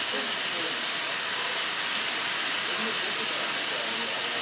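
Steam locomotive 3016 standing still and venting steam: a steady, loud hiss that does not change.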